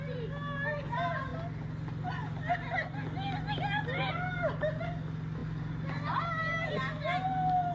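Excited high-pitched voices of a young child and a woman calling out in short bursts, with a long falling cry near the end, over a steady low hum.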